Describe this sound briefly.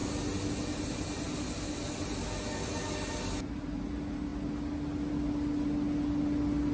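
Steady mechanical running noise of workshop machinery with a constant hum.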